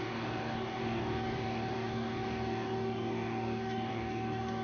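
A car crusher's engine-driven hydraulic power unit running steadily: an even engine hum with a constant whine over it. A few faint ticks come about four seconds in.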